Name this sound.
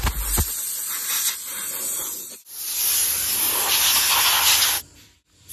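air blow gun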